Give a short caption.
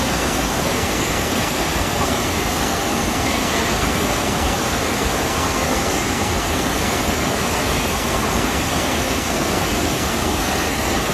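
FlowRider wave simulator: a steady, loud rush of pumped water sheeting up the ride surface.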